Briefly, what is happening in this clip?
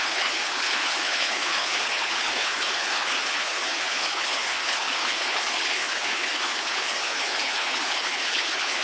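Heavy rain pouring steadily onto standing floodwater, a constant even hiss without letup.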